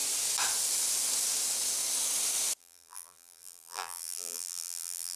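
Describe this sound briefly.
Potato cubes and onion masala sizzling in oil in a nonstick pan while a slotted spatula stirs them.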